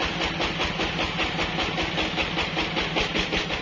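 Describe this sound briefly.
Single-cylinder stationary diesel engine driving a sawmill, running with a fast, regular thump.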